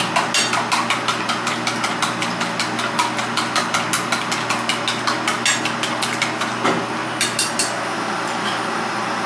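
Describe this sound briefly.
Chopsticks beating raw egg in a stainless steel bowl.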